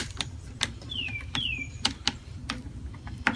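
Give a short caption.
Wooden gear and pawl of a home-made catapult clicking irregularly as its rope-wound spindle is cranked tight.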